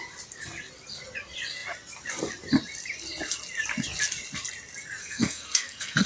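An animal grunting in short, low calls, about five times in the second half, the loudest about two and a half seconds in, with small birds chirping high and thin throughout.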